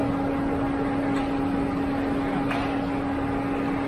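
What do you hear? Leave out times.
Concrete pump truck's engine running at a steady speed: a constant drone with a strong low hum that does not change.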